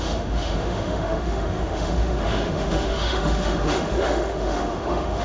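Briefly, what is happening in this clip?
Freight train tank cars rolling past: a steady rumble and clatter of steel wheels on the rails.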